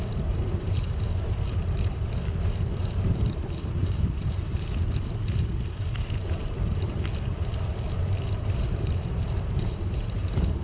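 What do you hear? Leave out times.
Steady low rumble of wind buffeting the microphone of a camera on a moving bicycle, with the bike's road tyres rolling on tarmac.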